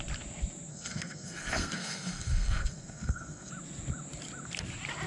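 Baitcasting reel during a cast: a sharp click about a second in, a brief hiss of line running off the spool, then another sharp click near the end as the reel is engaged again.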